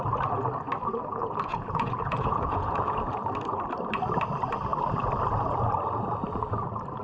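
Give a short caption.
Underwater bubbling from divers' breathing gear, with a steady rushing hiss and many small scattered crackles.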